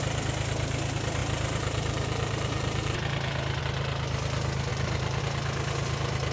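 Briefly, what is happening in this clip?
VST Mitsubishi Shakti mini tractor's small diesel engine running steadily at an even, unchanging engine speed.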